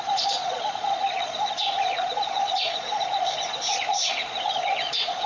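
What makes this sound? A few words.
elephant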